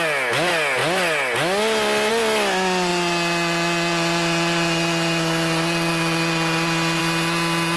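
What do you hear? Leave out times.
Stihl MS 400 C two-stroke chainsaw running a Husqvarna C83 chain: the engine is revved up and down several times.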